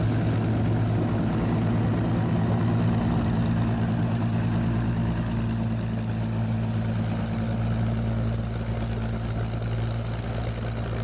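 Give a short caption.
A Supermarine Spitfire FR Mk.XVIIIe's Rolls-Royce Griffon V12 running steadily at low idle power while the aircraft taxis, a deep, even engine note with the propeller turning.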